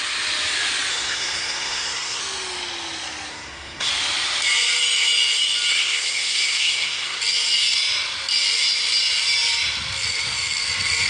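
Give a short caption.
Handheld electric angle grinder grinding welded mild steel, a steady harsh grinding noise over the motor's high whine.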